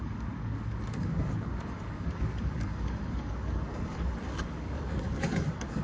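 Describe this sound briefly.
Steady low outdoor rumble.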